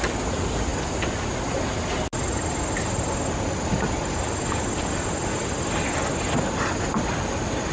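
Steady high-pitched chirring of forest insects, with a few light knocks from bamboo poles being handled about three and a half and six and a half seconds in.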